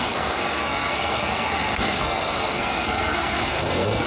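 Steady hiss of a heat gun blowing, used to soften vinyl wrap film being laid onto a car spoiler, with two sharp clicks about two seconds apart.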